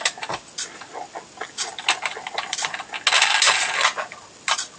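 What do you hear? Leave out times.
Hand-handling of a metal bolt with a small disc threaded on it: scattered small metallic clicks and rattles.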